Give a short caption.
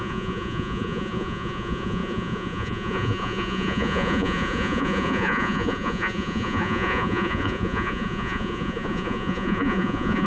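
Dodge Ramcharger driving slowly, heard from under the chassis: engine and drivetrain running steadily.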